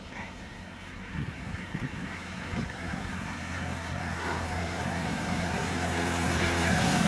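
Small microcar's engine running steadily as the car approaches and passes close by, growing louder throughout.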